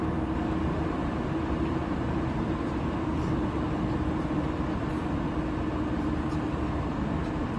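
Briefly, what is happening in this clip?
Running noise inside a JR 185 series electric train: a steady rumble of wheels on rail with a humming tone that sinks slowly in pitch.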